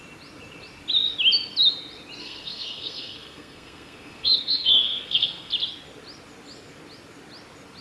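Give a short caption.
Male blue-and-white flycatcher singing.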